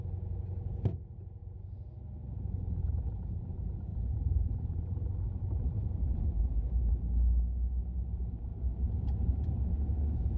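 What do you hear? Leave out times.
Nash Metropolitan's small four-cylinder engine and road noise heard from inside the cabin while driving, a steady low rumble.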